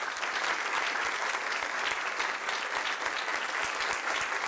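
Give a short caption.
Steady applause from a roomful of people clapping.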